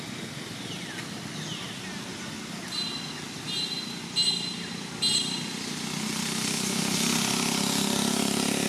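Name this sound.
vehicle engine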